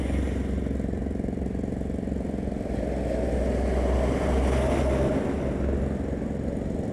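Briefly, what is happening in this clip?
Idling truck and motorcycle engines in a stop-start traffic queue.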